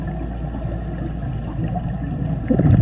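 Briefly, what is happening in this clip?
Scuba regulator breathing heard through an underwater camera housing.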